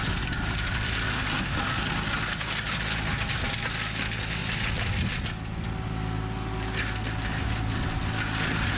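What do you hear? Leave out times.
Green Climber LV600 remote-controlled slope mower's Kohler engine running steadily under load while its mulcher head shreds a pile of dry olive branches; a noisy shredding hiss sits over the engine note and drops away briefly a few times.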